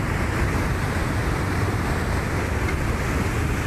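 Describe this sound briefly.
Muddy floodwater rushing past in a steady, unbroken torrent.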